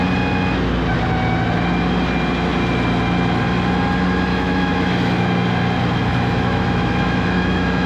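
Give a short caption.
Lawn tractor engine running steadily.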